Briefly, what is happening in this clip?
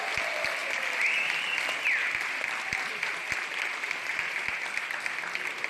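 Audience applauding.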